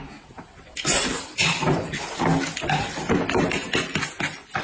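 Chopsticks stirring and tossing a plate of sauced corn noodles, an irregular run of wet clicks, smacks and squelches, mixed with close-up eating and slurping noises.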